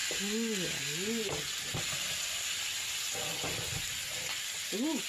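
T-bone steak sizzling on a hot ridged grill pan, a steady spitting hiss, with a few sharp clicks of the metal tongs turning and handling the meat.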